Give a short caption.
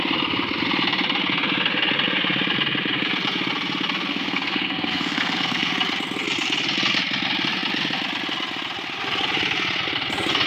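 Two-wheel power tiller's single-cylinder diesel engine running steadily with a fast, even chugging while the tiller is driven along a dirt path.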